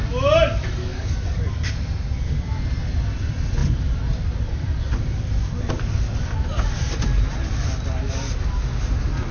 Soundscapes > Other
250722 095858 PH Travelling in a jeepney
Travelling in a jeepney (binaural, please use headset for 3D effects). I made this recording while sitting on the bench at the right side of a jeepney (with the rear of the vehicle on my left, and the front on my right), travelling from Calapan city to Puerto Galera, through the province of Oriental Mindoro (Philippines). At the beginning of the file, one can hear the atmosphere of the jeepney station while I’m waiting that the vehicle will go. At #0:42, the driver starts the engine and the trip begins. One can hear the noise from the vehicle and the traffic while we travel through the street of the city, as well as the voices of the passengers talking with each others. Then, at about #17:50, the vehicle will stop for around 10 minutes at a place called Singko, waiting for additional passengers. One can hear the traffic around, as well as the conversations between people in the vehicle.
atmosphere, binaural, Calapan-city, field-recording, jeep, motorcycles, Oriental-Mindoro, Philippines, traffic, vehicles